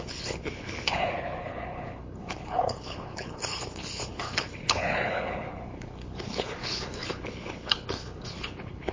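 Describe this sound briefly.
Close-miked chewing and biting of bulgogi and kimchi fried with rice, wet mouth sounds in irregular bursts, with scattered sharp clicks.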